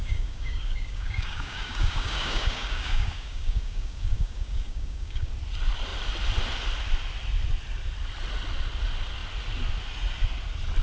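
Small waves washing up onto a sandy shore, a soft hissing wash about every four seconds, three in all, over a steady low rumble of wind on the microphone.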